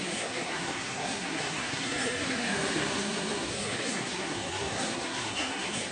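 Road traffic: a motor vehicle passing close by, its noise swelling to a peak about halfway through and then fading, with a faint high whine rising and falling in pitch as it goes.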